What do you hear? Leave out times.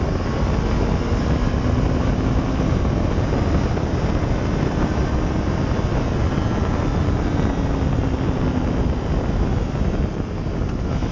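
Sports motorcycle engine at speed, heard from an onboard camera, its note rising and falling as it is ridden through the gears, under heavy wind rush on the microphone.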